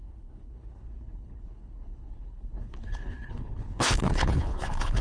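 Dash-cam car collision: a steady low rumble of engine and road noise inside the car, a brief high tone about three seconds in, then about four seconds in a sudden loud crash of impact noise that goes on with further knocks.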